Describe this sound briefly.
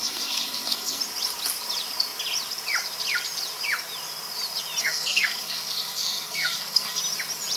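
Wild birds calling in woodland: many short, quick downward-slurred notes, over a steady high-pitched insect drone.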